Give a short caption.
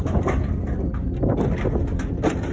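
Footsteps crossing weathered wooden boards and corrugated metal sheeting, a run of irregular crunches, creaks and clanks.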